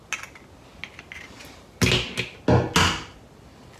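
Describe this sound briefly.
Eggs knocked against a stainless steel mixing bowl and cracked open.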